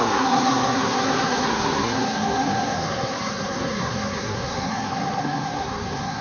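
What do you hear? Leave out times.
Sany STC500 truck crane's diesel engine idling steadily while its air conditioning is being recharged: a constant hum with a steady tone running through it.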